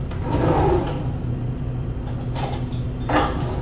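A kitchen drawer sliding open with a scrape, then shut with two short knocks, off camera.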